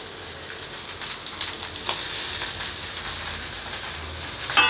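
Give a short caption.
Hot oil sizzling and crackling as pirandai (adamant creeper) stalks and curry leaves fry in a kadai.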